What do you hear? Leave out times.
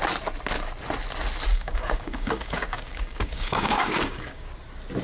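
Plastic wrapper of a 2017 Topps Inception baseball card pack crinkling and tearing as it is handled and ripped open by hand, in several bursts of crackling.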